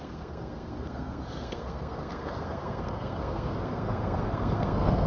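A low rumbling noise that grows steadily louder, with one light click just after it begins.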